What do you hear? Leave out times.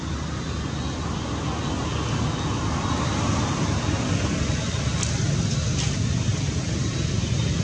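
Steady low outdoor rumble of background noise, with a thin, high, steady whine above it.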